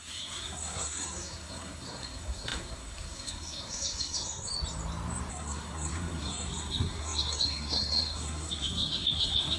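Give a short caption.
Birds singing, many short chirps, over a low steady rumble.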